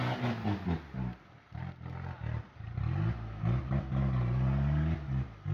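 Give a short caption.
Off-road 4x4's engine revving hard under load while its tyres spin through deep mud.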